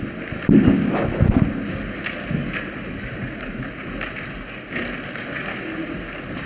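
Handling noise at a wooden pulpit picked up by its microphone: one sharp knock about half a second in, then a few quick thumps, with soft footsteps and shuffling as a person steps up to it.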